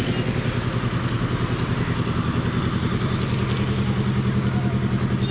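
Motorcycle engine running steadily at low revs, with an even, rapid pulsing beat.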